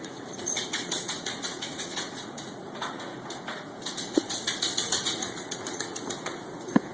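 A dachshund's claws clicking rapidly on a hard floor as she trots back and forth, in two runs of light quick ticks, with one sharp knock near the end.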